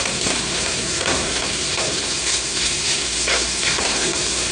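Diced bell peppers, onion, bacon bits and turkey sizzling in a frying pan, with a spatula scraping across the pan in short strokes as the mixture is pushed together into the middle.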